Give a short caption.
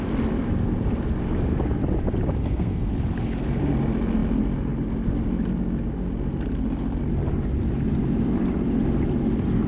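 Sea-Doo GTX 170 personal watercraft engine running steadily at low speed, with water wash and wind on the microphone.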